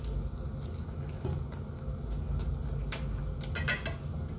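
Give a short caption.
Close-up eating sounds: chewing and mouth clicks over a low steady hum, with a few sharp clicks of a ceramic bowl and fingers against a plate.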